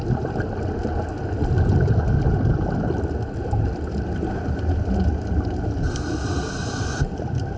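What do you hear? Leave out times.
Scuba regulator breathing heard underwater through the camera housing.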